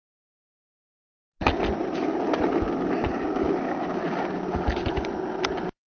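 Rolling rumble of a go-kart's small hard wheels on asphalt, with scattered clicks and knocks. It cuts in suddenly about one and a half seconds in and stops abruptly just before the end.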